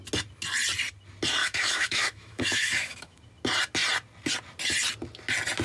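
Metal fork stirring dry flour, baking soda and salt in a bowl: a run of short scraping strokes with light clicks of the fork against the bowl, about two or three a second, pausing briefly midway.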